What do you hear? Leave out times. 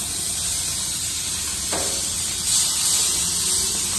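Chicken breasts sizzling on the hot grates of a preheated gas grill.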